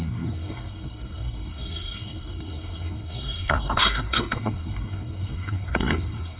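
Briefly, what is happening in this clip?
A steady high insect drone with short repeated chirps over a low rumble.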